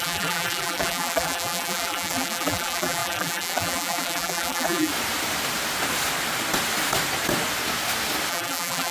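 Hand tool striking wood: about a dozen sharp chops in irregular groups over a steady hiss.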